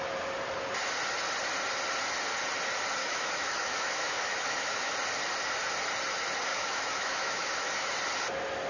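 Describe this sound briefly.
Steady rushing noise of airflow and engines heard inside a B-52H Stratofortress bomber in flight, with a faint steady hum.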